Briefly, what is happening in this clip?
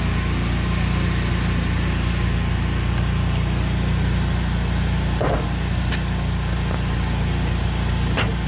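A gasoline pressure washer's engine running steadily at a constant speed, with a few faint knocks.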